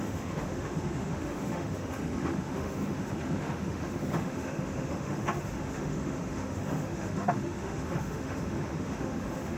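Steady low rumbling background noise with a few faint ticks scattered through it.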